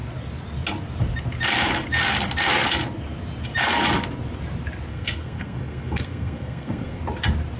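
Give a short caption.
Work on the bolts of a truck's lower control arm.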